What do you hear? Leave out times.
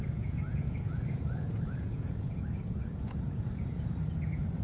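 Outdoor ambience: a steady low rumble throughout, a constant high-pitched whine, and repeated runs of short, quickly falling chirping calls.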